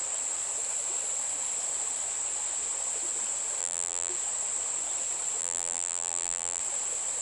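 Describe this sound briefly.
A steady high-pitched chorus of insects singing.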